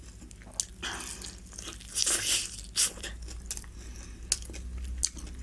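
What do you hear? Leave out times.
Close-up biting and chewing of a sauced hot and spicy fried chicken wing.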